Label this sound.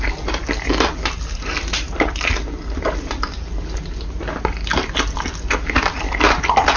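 chewing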